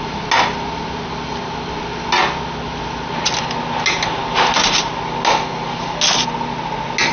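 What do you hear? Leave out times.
Kitchen clatter: scattered sharp clinks and knocks of stainless trays and wire racks being handled, over a steady hum.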